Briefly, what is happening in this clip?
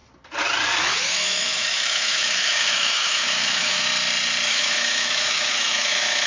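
Reciprocating saw (Sawzall) cutting through the steel rear frame of a 1993 Honda Shadow 600 motorcycle.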